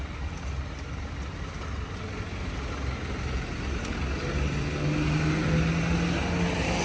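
City street traffic with a motor vehicle's engine passing close by, growing louder to a peak about four and a half to six and a half seconds in and then fading.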